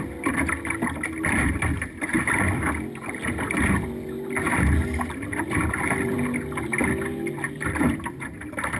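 Race boat's 4.2-litre engine running hard at speed, its pitch wavering, with heavy thumps of the hull slapping over the chop, the loudest about halfway through, and wind rush over the deck; the sound eases off near the end.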